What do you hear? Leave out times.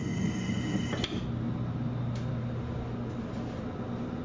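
JR Kyushu 787 series door chime.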